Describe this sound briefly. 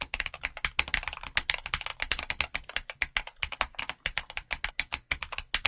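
Continuous fast typing on a Skyloong GK87 Pro mechanical keyboard with Gateron G-Pro Brown tactile switches and MDA-profile PBT pudding keycaps, a dense run of key clacks.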